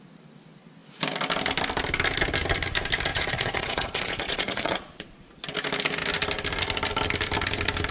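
Handheld motorized drawing tool with a pen attached, making a fast, loud clattering rattle as it works on paper. It starts suddenly about half a second in, stops for under a second midway, then starts again.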